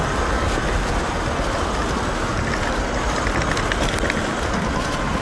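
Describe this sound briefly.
Sur-Ron electric dirt bike ridden at low speed: a faint wavering motor whine over heavy wind and rumble noise.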